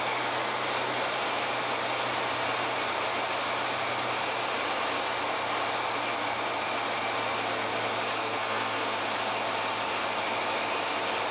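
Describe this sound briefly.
Diamond Katana DV-20's Rotax 912 flat-four engine and propeller running steadily, heard inside the small cockpit together with airflow noise, through the approach and touchdown of a touch-and-go landing.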